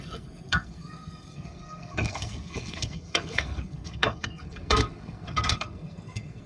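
Wooden spoon stirring chicken pieces in a stainless steel pot, with irregular light knocks and scrapes of the spoon against the pot.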